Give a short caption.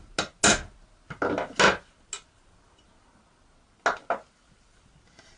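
A small hammer tapping on a metal airsoft rifle part.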